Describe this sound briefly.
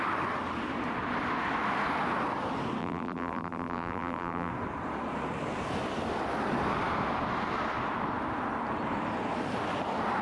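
Boeing 777-300ER's two GE90-115B turbofans on final approach at low power.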